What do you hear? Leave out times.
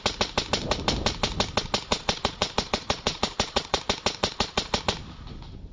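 Adrenalin Angel LCD electropneumatic paintball marker firing: three single shots.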